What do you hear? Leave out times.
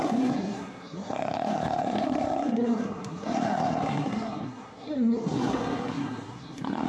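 Lions growling in a fight, a male pinned on his back by several lionesses.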